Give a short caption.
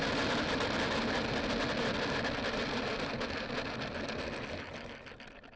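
Radio-controlled model airplane touching down and rolling over rough gravel, heard from a camera on the airframe. A sudden loud, dense rattle of the wheels and airframe on the stones.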